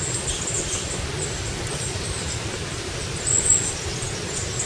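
Small forest songbirds giving faint, very high-pitched thin chirps and trills that come and go, loudest about three and a half seconds in.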